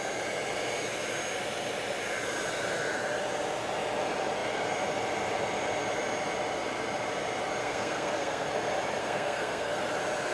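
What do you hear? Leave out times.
Handheld 1000-watt hot-air blower running steadily, a constant fan rush with a faint high whine, blowing hot air onto bedding-compound resin to warm and thin it for mixing with the hardener.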